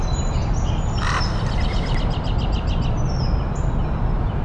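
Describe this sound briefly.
Several birds chirping and trilling in quick repeated notes over a steady low background rumble.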